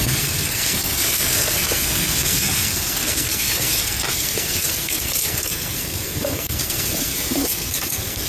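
Diced meat and sauce sizzling in a non-stick frying pan, stirred with a silicone spatula, with small scrapes and pops over a steady hiss. A soft knock near the end.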